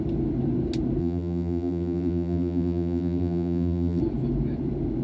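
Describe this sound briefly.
Steady low drone inside the cabin of a Boeing 737-800 in flight: its CFM56-7B turbofans and the rush of air over the fuselage.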